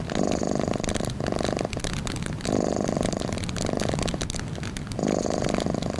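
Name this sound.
cat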